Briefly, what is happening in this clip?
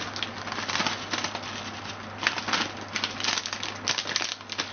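Plastic bag of corn kernels crinkling as it is tipped and shaken out over a dish.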